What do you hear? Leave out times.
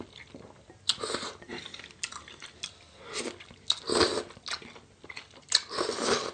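Close-up eating sounds of a person slurping and chewing Jin ramen noodles, in repeated short bursts with quiet gaps between.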